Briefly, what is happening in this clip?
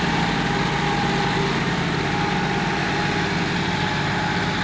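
John Deere tractors' diesel engines running steadily under load as they pull a heavily loaded trailer through deep sand.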